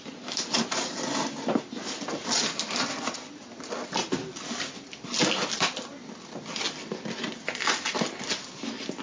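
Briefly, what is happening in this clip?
A taped cardboard shipping box is being opened. A small folding knife slits the packing tape, the tape tears and crinkles, and the cardboard flaps scrape as they are pulled open. The sounds come as irregular crackles, scrapes and clicks.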